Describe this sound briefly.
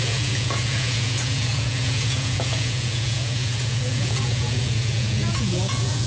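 Sliced onions and zucchini sizzling on a hot teppanyaki griddle as they are tossed with a metal spatula and fork. A few sharp clicks of metal scraping and tapping the steel plate come through, over a steady low hum.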